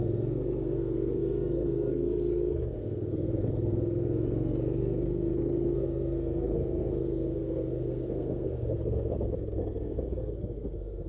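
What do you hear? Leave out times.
Honda NC700's 670 cc parallel-twin engine running under changing throttle, its pitch rising and falling in long pulls with short dips between them.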